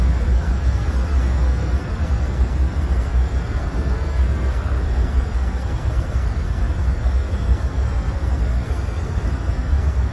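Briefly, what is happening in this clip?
Wind buffeting the microphone over the steady rush of sea water churning along a ferry's hull, with a constant low rumble underneath.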